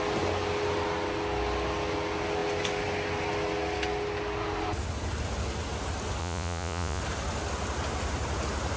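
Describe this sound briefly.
4x4 crawling up a rocky, water-filled creek bed: a steady rushing of water and tyres over wet rock with a low rumble beneath.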